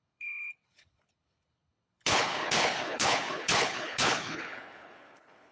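A shot-timer beep, then five .357 Magnum shots from a Rossi RP63 revolver, about half a second apart, each ringing out with a long echo. The string stops at five because the cylinder locked up and the sixth shot did not fire, which the shooter puts down to a poorly crimped bullet creeping forward under recoil.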